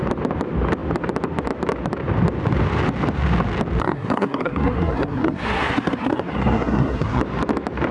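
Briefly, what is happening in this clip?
Fireworks display: a continuous, rapid barrage of aerial shell bursts, bang after bang.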